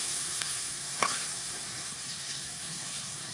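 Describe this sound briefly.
Chicken gizzards and sliced lemongrass sizzling in a hot metal frying pan while being stir-fried, with sharp scrapes and knocks of the stirring against the pan now and then over a steady frying hiss.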